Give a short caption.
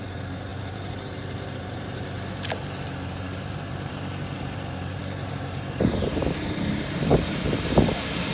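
40 hp Mariner outboard motor running steadily at low speed.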